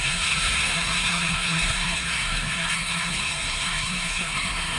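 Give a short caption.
Motorcycle engine running steadily at cruising speed with wind rushing over a bike-mounted camera.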